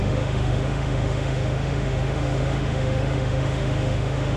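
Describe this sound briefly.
The Krosh all-terrain vehicle's Loncin 30 hp petrol engine running steadily under load as it drives along.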